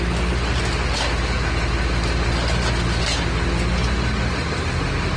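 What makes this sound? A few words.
heavy equipment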